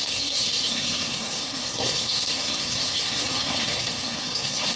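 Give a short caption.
Potato and pumpkin pieces sizzling in hot mustard oil in a steel wok.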